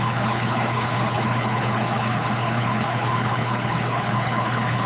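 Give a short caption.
HO scale model freight train's cars rolling by on the track, a steady running noise over a low hum.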